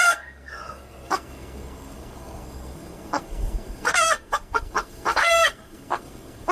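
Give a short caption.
A hen calling.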